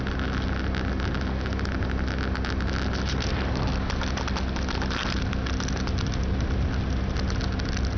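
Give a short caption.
2006 Baja SC50 moped engine running at a steady cruising pitch while riding, under heavy wind and road noise on the microphone.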